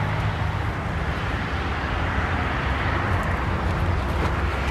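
Steady outdoor background noise: a low rumble with an even hiss above it, with no distinct events.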